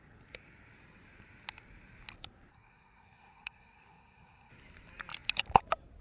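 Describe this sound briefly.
Underwater sound picked up through a camera housing.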